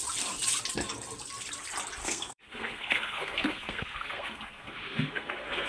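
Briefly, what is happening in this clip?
Water poured from a plastic jerry can splashing over a pig and onto the wet floor of its pen.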